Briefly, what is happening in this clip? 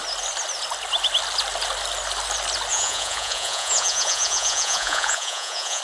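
Steady rush of a stream, with birds chirping and trilling over it now and then.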